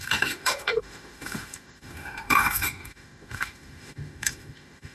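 A steel ladle clinking against stainless steel bowls as chicken curry is dished out: a few short, sharp clinks, the loudest about two and a half seconds in.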